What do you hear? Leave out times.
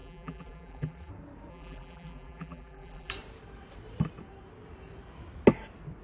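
Scattered clicks and taps of someone working a computer, about a dozen spread irregularly.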